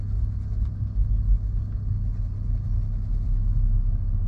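A low, steady rumble with nothing sharper above it.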